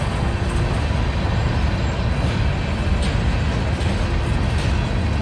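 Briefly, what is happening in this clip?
Freight train cars rolling past: a steady rumble of steel wheels on rail as a string of coal hoppers and covered hoppers goes by, with a few faint clicks.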